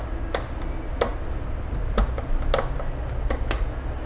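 Irregular small sharp clicks and taps, about seven in four seconds, as hands tighten and handle the plastic fan speed controller and its screw terminals.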